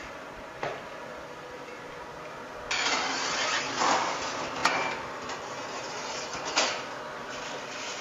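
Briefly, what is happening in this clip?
Metal handling sounds at a bakery deck oven. A few light knocks come as rolls slide off a wire tray into a plastic basket.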